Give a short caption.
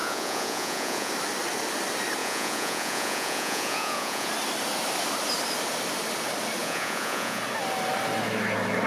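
Surf washing on the beach, with faint voices from the beach crowd.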